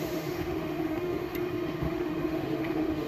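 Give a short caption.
Hot oil sizzling and crackling around skewered chicken seekh kebabs deep-frying in a wide karahi, over a steady low hum.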